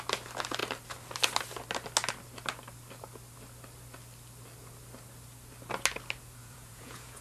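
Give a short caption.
Crunchy chewing of a peanut, pumpkin-seed and blueberry nut cluster close to the microphone, in crackly bursts over the first two-thirds.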